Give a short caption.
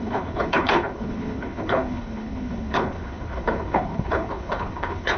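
Small metal hand tool clicking and tapping against a metal bracket being fitted to a bandsaw frame: about a dozen light, irregular clicks.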